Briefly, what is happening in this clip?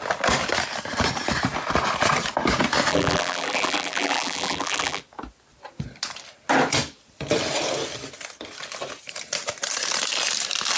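Hands tearing open a cardboard trading-card box and handling the foil-wrapped card packs inside: crackly tearing and wrapper crinkling.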